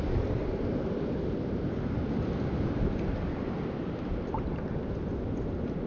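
Wind rumbling and buffeting on the microphone over the steady wash of surf on the beach.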